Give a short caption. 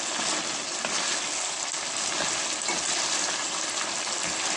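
Oyster-sauce gravy sizzling and bubbling in a nonstick pan, with many small crackles.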